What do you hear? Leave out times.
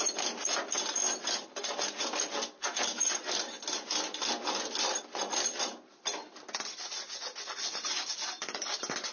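Rough scraping and rubbing of dry terrazzo mix being worked by hand: a trowel scooping from a bucket and the mix scattered and rubbed across the floor.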